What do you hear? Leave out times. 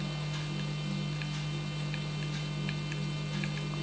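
Steady electrical mains hum.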